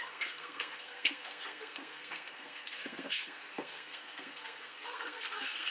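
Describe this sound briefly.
Stainless steel serving pots and ladles clinking against steel thali plates and small katori bowls as curries are served: many quick, irregular metallic clinks.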